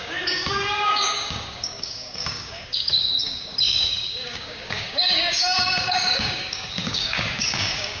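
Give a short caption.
Basketball being dribbled on a hardwood gym floor, repeated bounces amid players', coaches' and spectators' voices, echoing in a large gymnasium.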